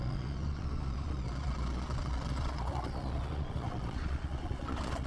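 Sport motorcycle engine running steadily at cruising speed, with wind rushing over the helmet camera's microphone.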